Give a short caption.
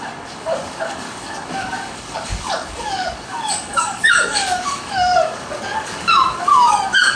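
Six-week-old puppy whimpering.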